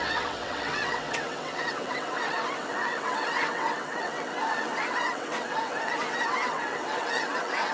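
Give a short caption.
A large flock of snow geese calling: a dense, unbroken chorus of many short honks overlapping at once.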